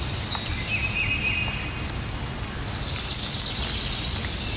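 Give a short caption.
Songbirds singing in the woods, several short high-pitched phrases and trills following one another throughout, over a low steady rumble.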